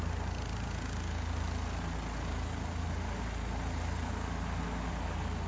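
Heavy vehicle engine idling steadily: a constant low hum.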